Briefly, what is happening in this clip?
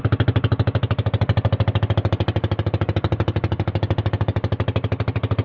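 Small boat engine running steadily under way, heard from aboard the boat, a low hum with a fast, even pulsing.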